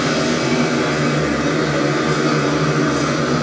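Speedway bikes' single-cylinder methanol engines running flat out as the riders race round the oval, a steady unbroken drone.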